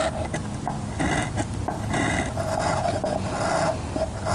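Sandpaper wrapped on a wooden block rubbing against the internal corner of a wooden box in repeated short strokes, a dry scratchy rasp, lightly chamfering the sharp edge by hand. A few light clicks between strokes.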